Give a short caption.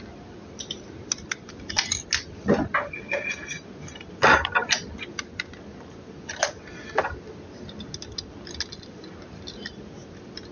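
Light, irregular clicks and taps of a marker and small plastic toy train parts being handled on a tabletop, with a few short scratchy rustles.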